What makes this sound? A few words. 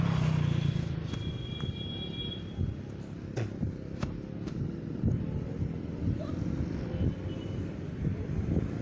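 motorcycle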